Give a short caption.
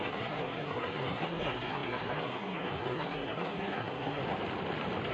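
Steady, loud rushing noise of a flash-flood debris flow, a torrent of mud carrying rocks down the slope.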